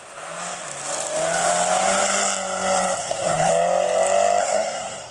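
Volvo saloon rally car passing at full throttle on a gravel stage, its engine loud and high-revving, with gravel hissing and spraying from the tyres. The engine note dips briefly about three seconds in, then climbs again. The sound cuts off suddenly at the end.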